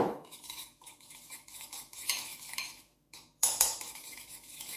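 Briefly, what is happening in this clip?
A spoon stirring and scraping a soft butter mixture around a ceramic bowl.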